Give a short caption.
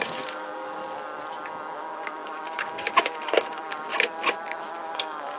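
A flying insect buzzing close by, its pitch wavering, over scattered sharp clicks and knocks.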